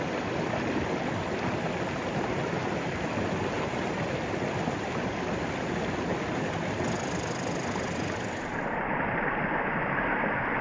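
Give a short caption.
Brook water rushing steadily.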